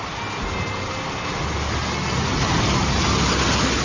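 Ocean surf rolling in and breaking on rocks: a deep rushing swell that builds over a couple of seconds, is loudest about three and a half seconds in, and starts to ease at the end.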